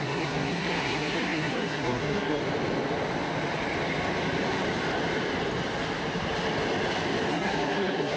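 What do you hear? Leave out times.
Passenger coaches of a departing train rolling past close by on their wheels. The sound is loud and steady.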